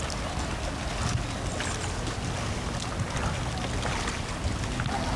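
Steady outdoor lakeside noise of wind rumbling on the microphone, with a few brief soft low thumps.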